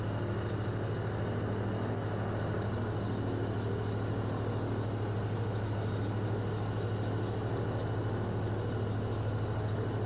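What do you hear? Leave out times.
Airboat's engine and propeller running at a steady speed: a loud, constant mechanical sound with a strong low hum.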